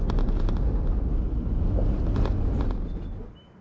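Vehicle driving over a rough, wet dirt track, heard from inside the cab: a steady low rumble of tyres and running gear with scattered sharp knocks and rattles from the bumps. About three and a half seconds in it cuts off to quiet outdoor air with a few faint high chirps.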